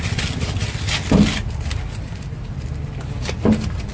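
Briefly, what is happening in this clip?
A few short, soft knocks and rustles from handling a bare-root vine and loose soil by hand at a planting hole.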